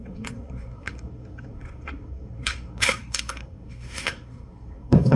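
Glock G25 pistol being field-stripped by hand: a series of sharp metallic clicks and small snaps as the slide and frame are worked apart, with a louder knock near the end.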